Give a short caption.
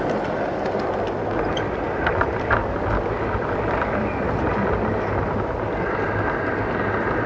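LGB garden-railway model trains running on outdoor track: a steady rolling rumble of wheels on rail.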